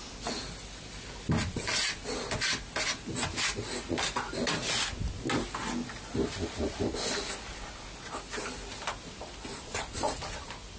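Two dogs play-wrestling on the floor: irregular scuffling, claws scratching and paws knocking, with a sharp thump about a second in and the busiest stretch in the first half.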